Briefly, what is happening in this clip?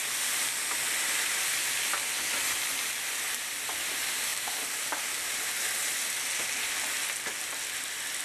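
Pre-cooked chicken pieces sizzling steadily in a frying pan as they heat through with taco seasoning, with a few faint clicks.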